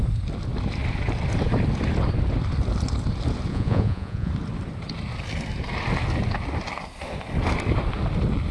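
Wind rumbling hard on the microphone of a mountain bike's on-board camera, mixed with the tyres rolling and crunching over loose slate gravel and small rattling clicks from the bike, easing briefly about seven seconds in.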